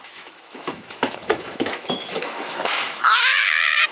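Scattered knocks and clicks of people scuffling in a small room, then a high-pitched vocal squeal from about three seconds in.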